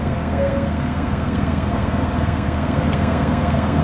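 Renault Clio 0.9 TCe three-cylinder turbo petrol engine idling, heard inside the cabin as a steady low hum. A brief faint tone sounds about half a second in.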